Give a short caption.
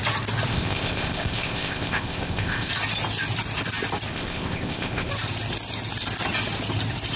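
Six-horse draft team pulling a metal disc harrow past. Hoof steps, clinking harness and chains, and rattling harrow parts grow denser and louder as the team comes close.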